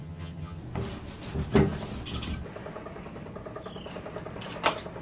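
A sticky lint roller rubbed over a fabric dress in short, rasping strokes, with a single sharp click near the end.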